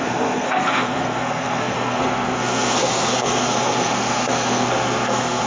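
Butter melting in a hot pan on the stove, with a soft sizzling hiss that comes in about two and a half seconds in. Under it runs a steady hum, and a few light clicks are heard.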